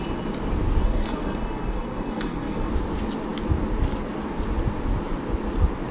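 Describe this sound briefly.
Green origami paper crinkling and creasing in the hands as it is folded into a paper grasshopper: scattered soft crackles and clicks over a low rumble of handling noise.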